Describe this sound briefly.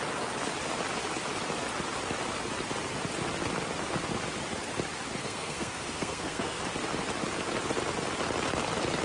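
Heavy rain falling steadily.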